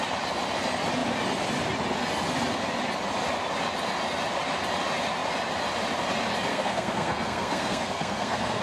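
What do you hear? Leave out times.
Indian Railways electric locomotive sounding its horn as it passes at speed.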